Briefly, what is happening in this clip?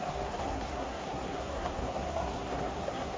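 Pond water rushing steadily out through a breach dug by hand in a beaver dam: a continuous even gush as the pond drains.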